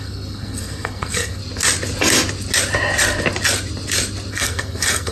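Hand pepper mill being twisted over a mixing bowl, grinding black peppercorns: a run of short grinding clicks, about two a second, starting a little over a second in.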